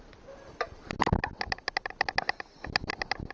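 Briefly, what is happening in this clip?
Socket wrench ratchet clicking in quick, even runs as bolts are backed out of an outboard's midsection.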